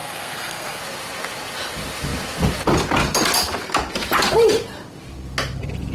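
Loud knocking and rattling at a front door, a short creak, then a single sharp click as the door is opened.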